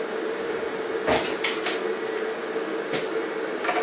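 Kitchenware clinking and knocking as it is handled on a kitchen worktop: about five short sharp knocks, the loudest a little over a second in. A steady low hum runs underneath.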